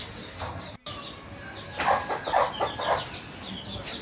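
Birds chirping in quick, short falling notes, with a few louder, lower calls a little after the middle.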